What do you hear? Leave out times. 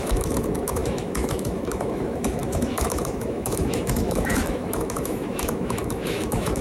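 Fingers typing on a laptop keyboard: a quiet, uneven run of quick key clicks.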